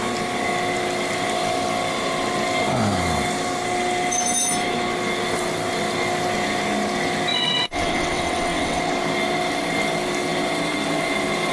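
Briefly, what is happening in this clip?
Camshaft grinder finish-grinding a main bearing journal on a Viper V10 camshaft, wheel spinning with coolant running over the work: a steady machine hum with several steady tones.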